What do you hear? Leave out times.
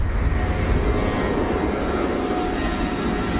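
Four-engined Airbus A340 jetliner climbing low overhead with its landing gear down, its turbofans running at high power.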